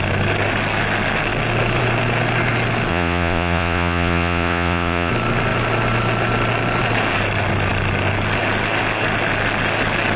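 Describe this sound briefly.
Scooter engine running at low speed in traffic, a steady low hum that eases off and picks up slightly several times, under a constant hiss.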